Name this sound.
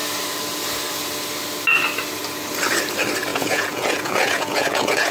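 spoon stirring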